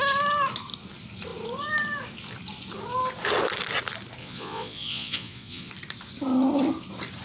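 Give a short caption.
Cats meowing.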